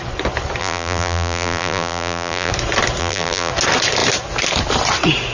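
Fingers working and breaking up dry baking soda in a glass bowl: irregular light scratches and crackling clicks, busier in the second half.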